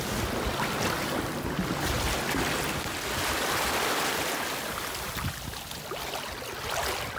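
Bow wave of a 1962 28 ft Pearson Triton sailboat under sail: water rushing and splashing along the hull as it cuts through chop, with a few sharper slaps. The rush swells about halfway through.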